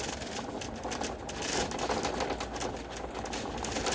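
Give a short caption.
Alexander Dennis Enviro500 MMC double-decker bus on the move, heard from on board: a steady engine drone with road noise.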